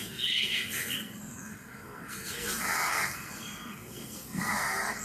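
Crows cawing faintly, two short calls about two and a half and four and a half seconds in, with a brief noise about half a second in.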